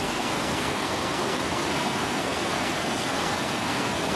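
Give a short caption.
Steady loud rush of a river pouring over a small dam and churning into whitewater below it.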